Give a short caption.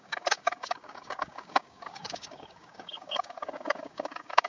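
Scattered clicks, taps and knocks of circuit breakers and tools being handled on a wooden panel box.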